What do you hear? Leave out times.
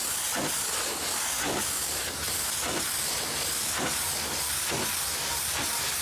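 Hot-water pressure-washer lance blasting dirt off an excavator's steel panels: a steady hiss of the jet with many short spatters as the spray hits the surface.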